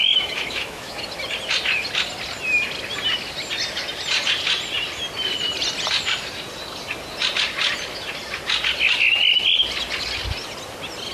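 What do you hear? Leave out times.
Wild birds singing: repeated short, high chirping phrases and trills, the loudest two ending in a quick rising trill.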